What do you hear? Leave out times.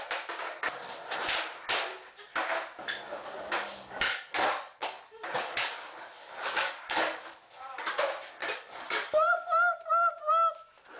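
Skateboard doing flip tricks on a concrete floor: a steady run of sharp cracks and slaps as the tail pops and the board and wheels come down.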